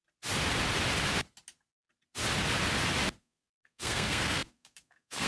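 Pink noise played back in Pro Tools in bursts of about a second, started four times, each fading up smoothly over about a quarter second because the Fade In button is on, instead of starting with a sharp, knife-edge attack. Each burst cuts off abruptly when playback stops.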